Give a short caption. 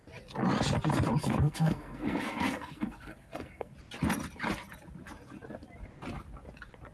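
Rustling and knocking on the microphone as the person moves and handles the device.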